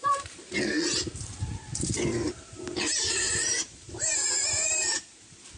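Piglets squealing in a series of loud, shrill calls: several short ones, then two long squeals of about a second each in the second half.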